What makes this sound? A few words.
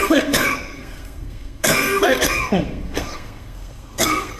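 cough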